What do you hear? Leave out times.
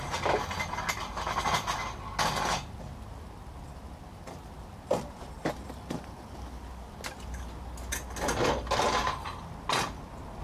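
Motorcycle front brake caliper and hand tools being handled: two stretches of scraping and rattling, with sharp metal clicks.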